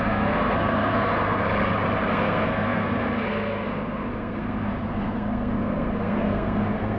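Heavy earth-moving machinery running with a steady, dense engine drone, growing louder about half a second in.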